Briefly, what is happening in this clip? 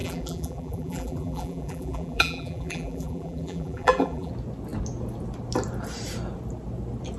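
Mouth sounds of eating fried fish by hand.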